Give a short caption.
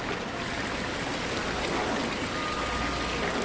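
Water pouring steadily from a pipe into a live-eel tank, a continuous rushing splash.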